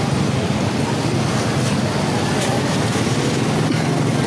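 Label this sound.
traffic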